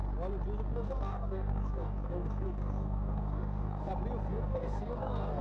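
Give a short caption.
Steady low engine drone and road noise inside a moving vehicle's cab, with indistinct voice-like sounds over it.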